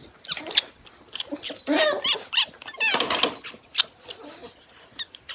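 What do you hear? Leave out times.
Australian Cattle Dog puppy making short high-pitched play whines and yelps that bend up and down in pitch while it mouths a hand.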